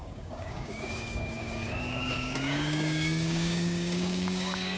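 Electric brushless motor and 17x12 propeller of a scale RC Van's Aircraft RV-4 spooling up to takeoff power on a grass runway. The whine rises in pitch from about a second in, grows louder, and holds steady near the end.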